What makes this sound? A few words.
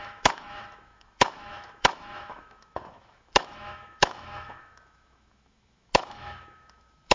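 pistol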